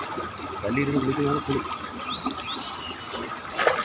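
Shallow river water trickling steadily over rocks, with a sharp splash near the end as water is scooped up and thrown by hand.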